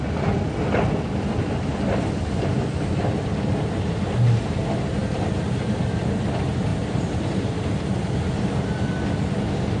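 Steady low mechanical rumble in an underground MRT station, from a running escalator and the station's rail machinery, with a few light clicks near the start and a brief low bump about four and a half seconds in.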